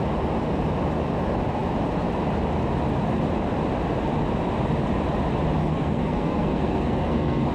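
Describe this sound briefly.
Steady, even rushing outdoor ambience of wind and surf, strongest in the low and middle range, with no distinct events.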